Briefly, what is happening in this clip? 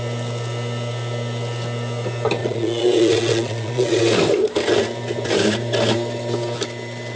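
Electric juicer running: a steady motor hum with loud, irregular grinding bursts as produce is pushed down the feed chute.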